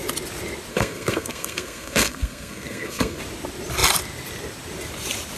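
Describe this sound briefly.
Dry leaf litter and twigs crackling and ticking on the forest floor in a handful of sharp, separate clicks, with a few short rustles, over a quiet background.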